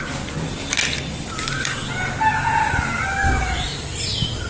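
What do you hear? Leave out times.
Plastic toy cars and blocks being handled, giving a few sharp clicks and knocks.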